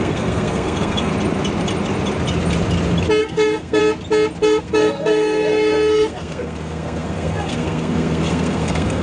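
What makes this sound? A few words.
bus horn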